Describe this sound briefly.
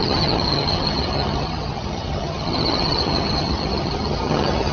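Steady night-time outdoor ambience with insects chirping, a high, rapidly pulsing trill that comes and goes in several spells.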